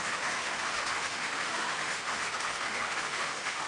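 Audience and actors applauding: a dense, steady round of many hands clapping.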